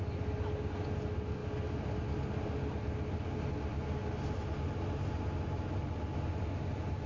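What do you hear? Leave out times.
Steady low rumble of a tour coach's engine and tyres at highway speed, heard from inside the passenger cabin.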